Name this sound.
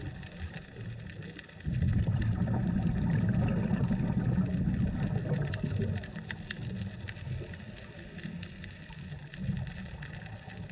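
scuba bubbles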